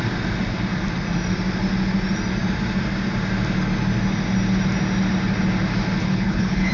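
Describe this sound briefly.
Steady low hum of idling vehicles, heard from inside a car, as a freight train of boxcars rolls slowly through the crossing.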